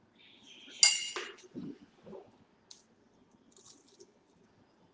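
One sharp, ringing clink of dishware about a second in, the loudest sound. It is followed by a few small clicks and a crisp bite into a piece of honey chicken near the end.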